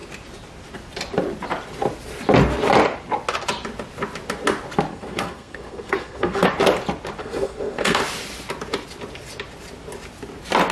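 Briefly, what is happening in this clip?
Hard plastic air intake duct and air cleaner housing parts knocking and clunking as they are handled and fitted back into place under the hood, in irregular thumps and clatters with a few louder knocks.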